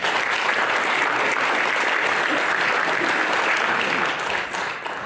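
Audience applauding: the clapping swells quickly at the start, holds steady, then fades away over the last second or so.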